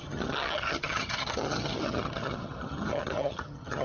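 Skateboard wheels rolling over rough pavement, with sharp clacks of the board about a second in and again near the end as a trick is tried on a curb.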